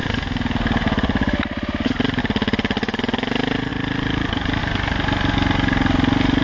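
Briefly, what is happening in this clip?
Off-road motorcycle engine running steadily, heard from the rider's helmet while riding.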